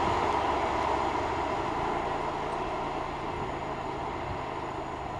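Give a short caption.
Freight train of open coal wagons rolling away on the rails, a steady wheel-on-rail noise that slowly fades as the train recedes.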